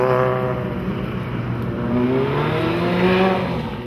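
Racing car engine running hard, its pitch climbing as it revs up from about two seconds in, then fading out quickly at the very end.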